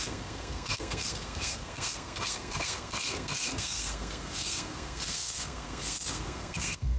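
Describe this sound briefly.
Paintbrush bristles brushing wood stain onto a wooden axe handle.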